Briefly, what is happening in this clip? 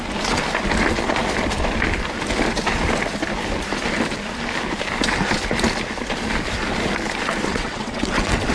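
Mountain bike rolling down a rough dirt trail: tyres crunching over stones and the bike rattling, with wind on the microphone.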